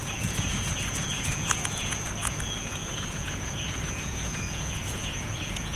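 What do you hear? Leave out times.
Guinea pig chewing fresh green grass, a quick run of small crisp crunching clicks. A steady high-pitched whine runs behind it.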